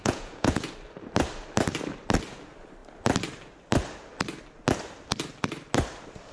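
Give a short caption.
Primed Pyrotechnics firework barrage cakes firing in quick succession.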